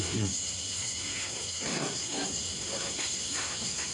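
Night insects chirring steadily in a high-pitched chorus. A short low vocal sound comes near the start, and a rustling scrape about two seconds in is followed by a few faint clicks.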